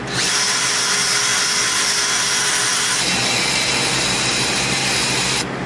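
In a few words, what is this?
wire wheel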